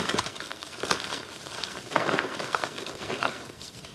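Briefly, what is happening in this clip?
Hands squeezing and crushing powdery gym chalk, giving dry crunching with irregular sharp crackles as clumps of pressed chalk break apart.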